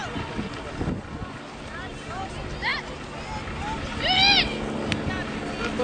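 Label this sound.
shouting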